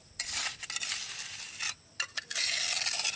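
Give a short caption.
Mason's trowel scraping mortar and clinking against bricks in repeated strokes.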